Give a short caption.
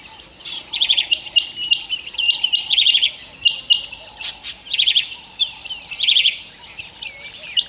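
Birds chirping: dense runs of rapid, high, quick chirps.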